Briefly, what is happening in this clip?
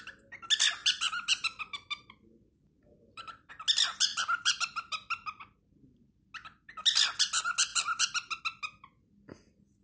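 Six-month-old cockatiel singing.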